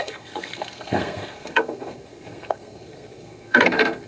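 Knocks and splashes from a landing net and a freshly netted Chinook salmon at a small boat's side, with one sharp, loud knock just before the end.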